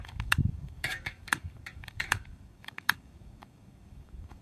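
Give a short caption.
A long-nosed utility lighter's igniter clicking over and over as the trigger is pulled again and again, failing to catch in the cold, over a low rumble.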